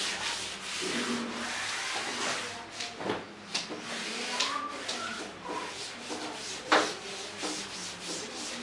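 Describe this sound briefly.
A blackboard being wiped with a cloth duster: a steady run of short, faint rubbing strokes across the board, broken by a few sharper knocks.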